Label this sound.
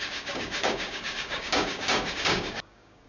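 wood rasping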